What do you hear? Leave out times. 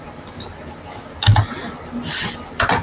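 Scattered clicks of computer keys being pressed, about eight in all at an uneven pace, some with a dull knock on the desk.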